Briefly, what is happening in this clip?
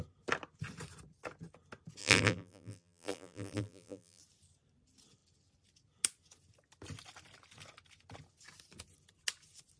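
Peeled apple slices handled and dropped into a plastic food container, with scattered thunks and clicks.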